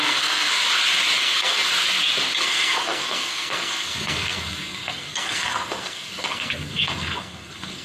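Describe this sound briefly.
Marinated mutton sizzling hard as it hits hot oil in an aluminium kadai, the sizzle slowly dying down.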